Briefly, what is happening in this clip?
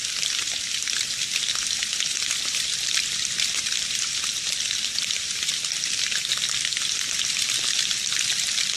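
Rain falling into a puddle: a steady, thin hiss of countless small drops striking water, dense with fine ticks.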